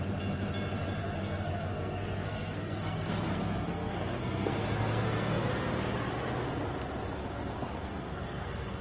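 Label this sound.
diesel locomotive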